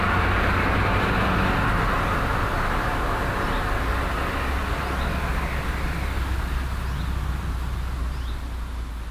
At the street. Two motorbikes and a car passing by.
Clervaux, Weizerstrooss, Verkehr
An der Straße. Zwei Motorräder und ein Auto fahren vorbei.
Clervaux, Weizerstrooss, trafic
Sur la route. Deux motos et une voiture qui passent.
Project - Klangraum Our - topographic field recordings, sound objects and social ambiences
Luxembourg, 2 August 2011